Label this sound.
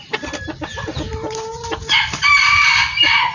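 chicken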